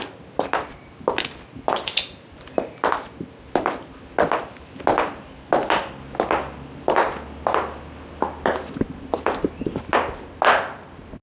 High Heels walking OWI
simply shoes walking